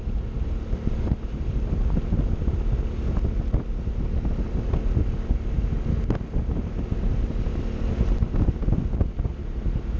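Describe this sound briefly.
Heavy wind buffeting on the microphone of a Piaggio MP3 scooter riding at road speed, with the steady hum of its single-cylinder engine faintly under the rush.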